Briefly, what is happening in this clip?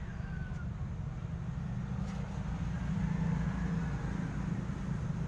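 Outdoor background noise.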